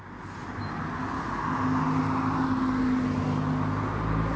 Contención Island Day 43 outer west - Walking to the sounds of Contención Island Day 43 Tuesday February 16th
The Drive Westfield Drive Oakfield Road Kenton Road Elmfield Road
The road bounded
by utility services roadworks
traffic stops and starts
A boy on his bike
pedalling in his superhero wellies
A man walks with two poles
a woman runs by